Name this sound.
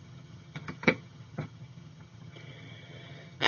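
breathing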